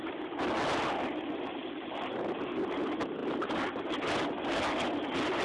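Loud rushing noise of wind buffeting the camera microphone while moving down a snowy slope, surging and easing unevenly.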